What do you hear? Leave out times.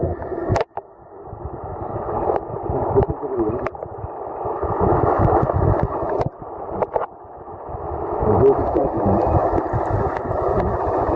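Muffled water noise heard through a camera held underwater, with scattered small clicks and ticks.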